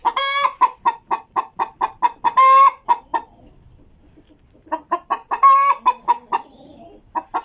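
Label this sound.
chicken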